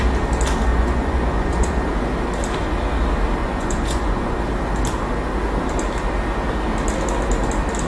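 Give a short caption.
Scattered, irregular clicks of a computer mouse and keyboard as a Photoshop edit is made, over a steady low hum.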